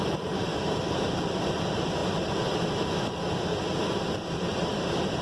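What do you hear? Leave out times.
Helicopter in flight heard from inside the cabin: a loud, steady noise of rotor, engine and rushing air, with a faint steady hum in it.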